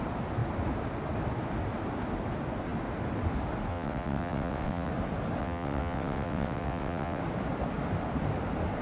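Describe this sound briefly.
Whitewater rapids of the Lousios River rushing over rocks: a steady, unbroken rushing noise at an even level.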